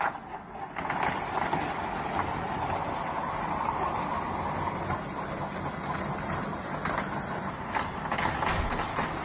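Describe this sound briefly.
Bandai Spacewarp rolling-ball coaster running.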